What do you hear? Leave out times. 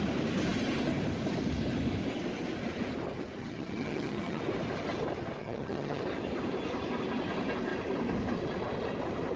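Cars of a CN manifest freight train, tank cars and covered hoppers, rolling through a road crossing: a steady rumble of wheels on rail, with irregular clacks as the wheels pass over the crossing and rail joints.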